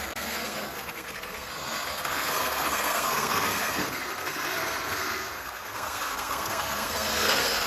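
OO gauge model Blue Pullman train running along the layout's track, its motor and wheels making a steady rattling whirr. It swells as the train passes close, loudest around the middle and again near the end.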